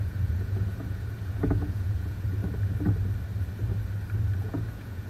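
Wind rumbling low and steadily on a trail camera's microphone, with a few short, faint sounds about one and a half, two and a half and four and a half seconds in.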